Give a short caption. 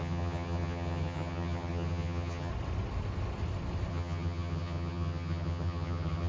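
Several old farm tractor engines idling close by, a steady low drone.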